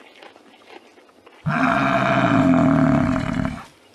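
Water buffalo calling: one long call that starts suddenly about one and a half seconds in, lasts about two seconds and fades out just before the end.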